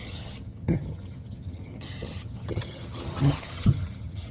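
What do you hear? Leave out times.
Pam cooking spray from an aerosol can hissing onto a pan in several sprays.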